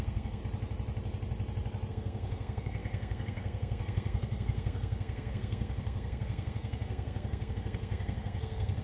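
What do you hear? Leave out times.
A motor engine running steadily at an even idle, a continuous low hum with a faint steady whine above it.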